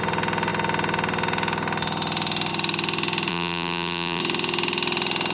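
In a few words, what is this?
toy washing machine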